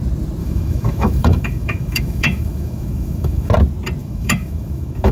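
Steel combination wrench clinking and clanking against a tie rod jam nut as the loosened nut is worked and the wrench comes off: a handful of short, sharp metallic clicks, the two loudest about one and a half seconds in and just under four seconds in.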